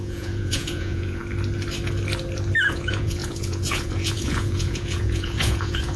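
Pomeranian puppies scrabbling on a tiled floor: many small claw clicks and pattering, with a short high squeak from a puppy about three seconds in and a sharp knock near the end. A steady low hum runs underneath.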